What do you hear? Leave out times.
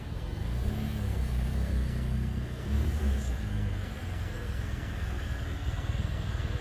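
Heavy-haul tractor unit's diesel engine running low and steady under a very heavy load.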